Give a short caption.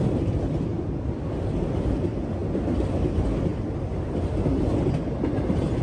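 A freight train of autorack cars rolling past close by: a loud, steady rumble and clatter of steel wheels on the rails.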